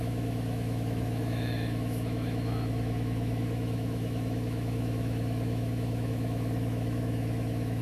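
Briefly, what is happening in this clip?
Engine of the small boat carrying the recorder, running steadily under way: a loud, even drone with a deep hum.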